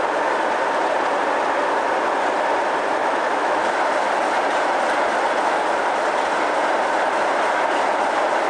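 Pair of English Electric Class 37 diesel-electric locomotives running, their 12CSVT V12 diesel engines giving a steady, unchanging drone.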